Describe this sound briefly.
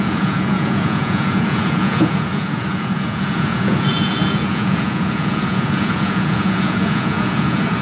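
Steady roar of the fire jetting from a clay stove under a kadhai of hot frying oil.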